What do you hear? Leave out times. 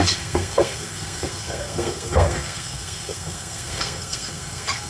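Kitchen handling sounds: a few light knocks and taps as things are picked up and set down on a counter.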